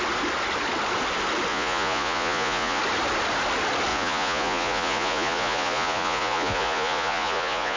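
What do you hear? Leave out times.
Steady rushing, splashing water, like a fountain or spillover running, added as the sound of the pool's water features.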